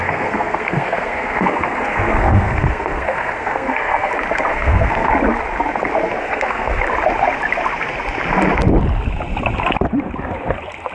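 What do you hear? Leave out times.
Muffled water sloshing and gurgling against a camera held just at and under the sea surface, with uneven low rumbling surges; the tone changes abruptly a few times.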